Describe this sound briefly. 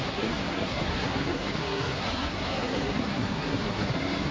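Ocean surf breaking and washing up a sandy beach: a steady, continuous rush of whitewater with no single crash standing out.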